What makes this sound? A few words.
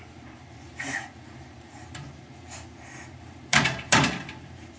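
hand slap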